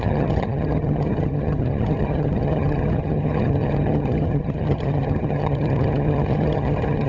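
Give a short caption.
Steady low rumble of wind buffeting the microphone of an action camera mounted on a moving road bike, mixed with tyre noise on asphalt.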